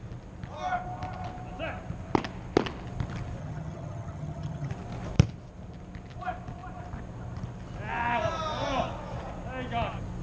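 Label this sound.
soccer ball kick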